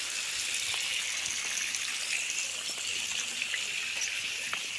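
Water running through a garden irrigation pipe and its hoses, a steady trickling hiss, with a few faint clicks.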